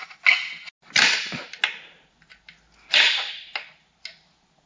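Sharp metal clanks and knocks as a tool works a stuck sheet-metal inner cylinder baffle free from between the cylinders of a Lycoming O-320 engine. About six separate knocks, each briefly ringing, the loudest about a second in.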